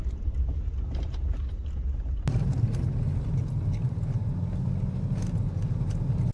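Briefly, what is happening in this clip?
Road noise inside a car's cabin while driving on a dirt road: a steady low rumble of the engine and tyres.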